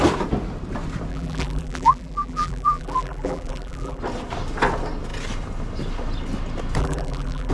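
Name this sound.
whistling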